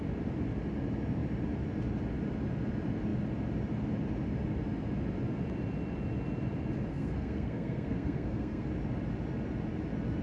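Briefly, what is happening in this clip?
Airliner cabin noise on the approach to land: a steady rush of air and engine noise.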